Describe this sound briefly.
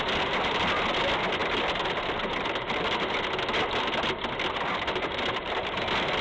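Hail and heavy rain drumming on the car's roof and windshield, heard from inside the cabin as a dense, steady clatter.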